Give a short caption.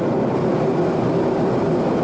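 Steady cabin noise of an Airbus A330-200 at cruise, heard inside the cabin: the unbroken rush of airflow and drone of its Rolls-Royce Trent 700 engines, with a steady hum.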